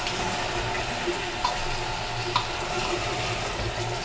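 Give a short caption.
Mutton and mixed vegetables sizzling with a steady hiss in an aluminium pressure cooker as they are stirred with a wooden spatula, with a few light clicks of the spatula against the pot.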